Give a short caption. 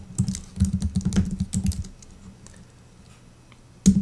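Typing on a computer keyboard.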